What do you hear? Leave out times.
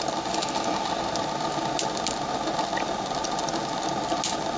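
African bush elephant chewing and breaking twigs and leaves.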